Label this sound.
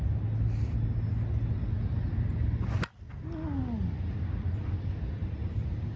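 softball bat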